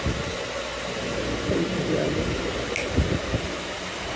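Steady whir of a room fan, with a few sharp clicks and soft rustling and thumps as the puppy moves about on the bed.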